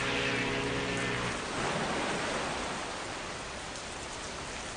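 Heavy rain falling steadily, with a ship's horn sounding one low, steady blast that stops about one and a half seconds in. A swell of rushing noise follows around two seconds in.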